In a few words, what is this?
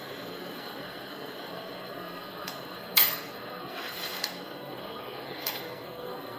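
metal parts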